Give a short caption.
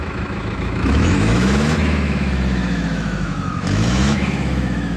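Powertrac 7000+ tractor's diesel engine, newly fitted with a turbocharger, revved in four short bursts with a falling turbo whistle after them.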